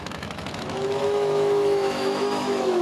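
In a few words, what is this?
race car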